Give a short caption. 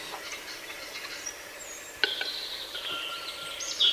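Western capercaillie display.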